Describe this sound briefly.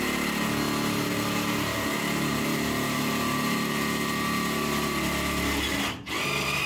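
Power drill with a long extension bit driving a screw into a shower screen's metal base frame.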